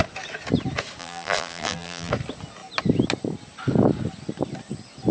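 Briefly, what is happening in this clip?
Close handling sounds of a plastic bag and containers over a steel bowl while bait is prepared: irregular sharp clicks, soft knocks and rustling. A steady high insect trill runs underneath, with a few faint bird chirps.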